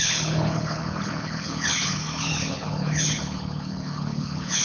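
Four short, high calls, each falling in pitch, about a second and a half apart, from an animal, over a faint steady low hum.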